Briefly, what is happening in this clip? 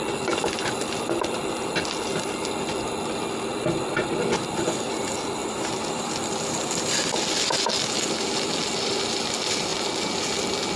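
Hot oil sizzling in a nonstick wok as lemongrass stalks and garlic cloves fry, with scattered clicks and scrapes of a wooden spatula against the pan.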